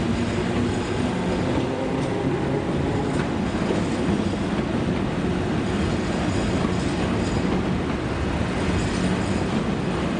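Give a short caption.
London Overground Class 317 electric multiple unit pulling away from a platform over a steady low hum.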